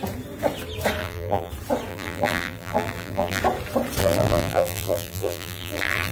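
Aseel chickens clucking, short calls coming several a second, with a loud low thump about four seconds in and high chick peeps near the end.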